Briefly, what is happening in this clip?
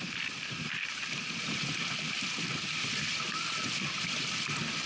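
Legs splashing through knee-deep floodwater in steady wading strides while a towed plastic kayak sloshes through the water behind.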